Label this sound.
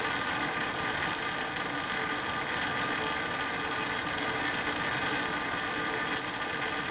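lathe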